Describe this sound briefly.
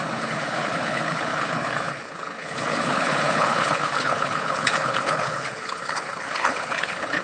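Off-road 4x4 vehicle engine running under load as it drives over rough ground, rising and easing in level, with several sharp knocks and clatters along the way.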